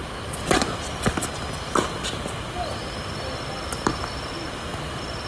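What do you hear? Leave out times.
Tennis racket striking the ball on two serves.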